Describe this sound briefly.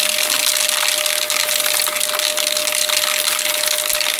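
Shark upright vacuum cleaner running, with a steady motor hum and one constant tone.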